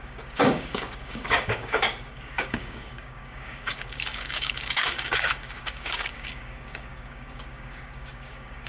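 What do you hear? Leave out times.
Trading card packs being opened by hand: wrappers tearing and crinkling, with scattered sharp clicks and rustles of cards and cardboard being handled.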